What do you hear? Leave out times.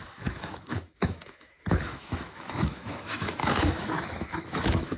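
Cardboard shipping box being torn open by hand along its taped seam.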